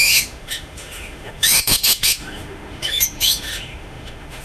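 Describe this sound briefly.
Lovebirds chirping in four bursts of rapid, shrill calls with short pauses between them.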